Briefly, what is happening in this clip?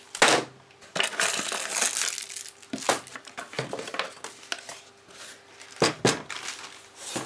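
Cardboard box flaps being opened and a clear plastic bag crinkling as a disco ball light is unwrapped by hand, in intermittent rustles. A few sharp knocks stand out.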